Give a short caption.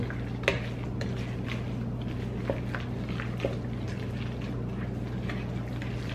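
Wooden spoon mixing a raw ground-meat mixture in a glass bowl.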